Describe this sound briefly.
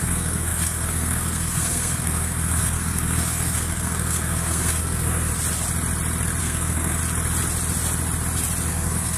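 Air compressor running steadily with a low, even drone, blowing air down a borewell so that water is air-lifted up the pipe and gushes out of its top with a steady hiss.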